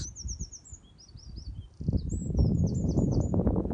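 Small birds chirping: many short, high, quickly sliding notes through the first three seconds or so. About two seconds in, a loud rough rustling noise starts and covers the low end.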